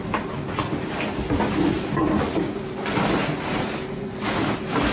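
Kitchen clatter as dishes are handled: scattered knocks and clicks, the loudest a single knock with a short ring about two seconds in.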